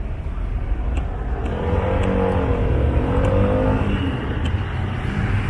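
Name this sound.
car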